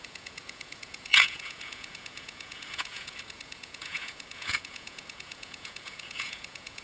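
Underwater GoPro housing knocking against the zebra-mussel-covered lakebed: one sharp, loud knock about a second in, then four fainter knocks and scrapes. A faint, steady ticking about four times a second runs underneath.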